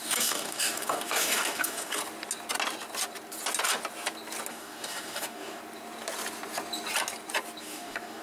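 Irregular clicks and knocks of hand tools and metal fittings being handled, over a steady hum.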